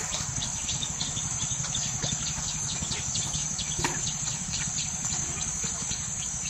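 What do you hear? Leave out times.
Steady high-pitched drone of insects, with scattered faint rustles and knocks and a low rumble underneath.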